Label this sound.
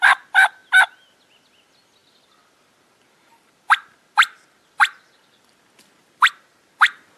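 wild turkey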